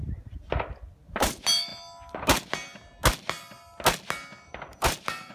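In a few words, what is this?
rifle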